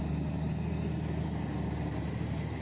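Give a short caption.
Diesel engines of dump trucks and a bulldozer running steadily under load in mud.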